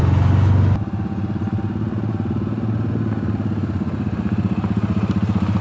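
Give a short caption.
Engines of a side-by-side UTV and ATVs running at low speed as they pass close by one after another, a steady low engine note.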